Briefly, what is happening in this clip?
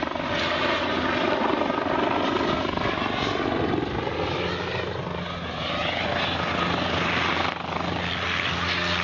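Helicopter flying low past, its rotor and engine whine rising and falling in pitch as it passes.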